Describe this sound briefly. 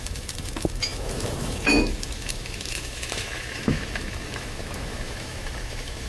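An egg frying in a nonstick pan, sizzling steadily, with now and then the click and scrape of a spatula against the pan as the egg is lifted and turned.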